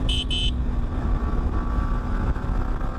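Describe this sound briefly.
Yamaha R15 V4's single-cylinder engine running at a steady cruising speed, heard from the rider's seat under heavy wind rumble on the microphone.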